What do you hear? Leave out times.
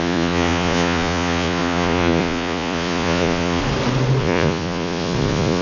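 Powerboat outboard engines running at speed through choppy inlet water: a steady engine drone under the rush of spray and wake.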